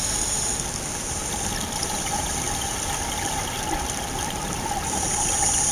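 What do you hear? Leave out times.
Scuba regulator exhalation bubbles heard underwater.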